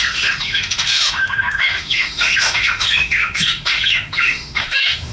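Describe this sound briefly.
Zebra finch singing.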